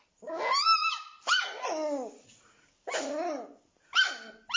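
Young puppy barking and grumbling in a run of about five short calls, each sliding up or down in pitch. It is an angry, 'talking' complaint, which the caretaker takes for displeasure.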